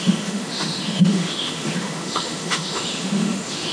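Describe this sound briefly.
Songbirds chirping and calling in woodland over a steady outdoor background.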